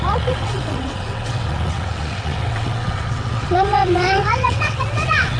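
Steady low drone of a tractor engine working in the field, with a high voice, a child's, calling out briefly about four seconds in.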